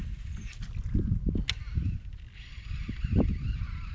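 Knocks and clicks of fishing gear and hull handled aboard a kayak over a low rumbling noise, with a wavering bird-like call in the second half.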